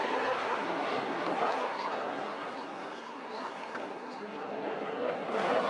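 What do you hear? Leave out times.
Small waves washing up the beach, a thin sheet of water rushing over the sand. It comes in two surges.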